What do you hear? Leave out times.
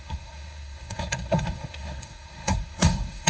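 2015 Honda Fit's plastic upper dash trim panel being handled and pressed back into the dashboard: scattered light clicks and knocks.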